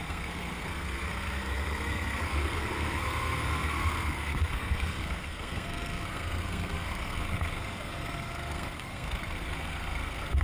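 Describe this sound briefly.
Rental go-kart engine running as the kart laps an indoor track, its pitch and loudness rising and falling with the throttle through the corners. A few sharp knocks cut through it along the way.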